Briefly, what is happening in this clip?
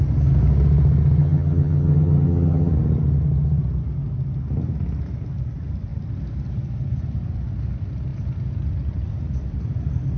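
Motorcycle engines running as bikes ride by, the sound sitting mostly low.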